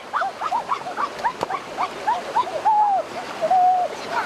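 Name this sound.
yelping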